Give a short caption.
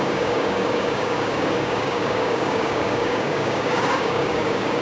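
The Corsair 700D case's stock fans run with a steady whirring hum.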